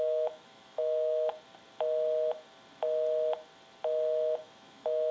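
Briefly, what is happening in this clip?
ITT 554 rotary wall telephone's dial being turned and spinning back digit after digit.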